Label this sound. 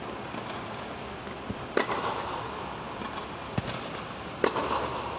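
tennis ball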